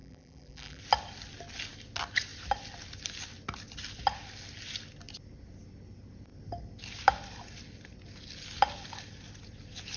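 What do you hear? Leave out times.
Sugared, cut strawberries being stirred with a spatula in a glass bowl.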